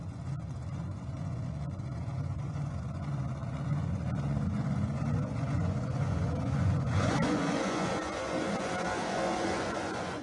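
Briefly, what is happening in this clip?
A Ford Mustang drag car's engine runs at low revs on the starting line and climbs slightly.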